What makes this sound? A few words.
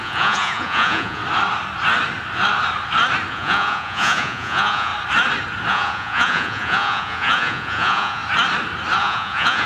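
chanting crowd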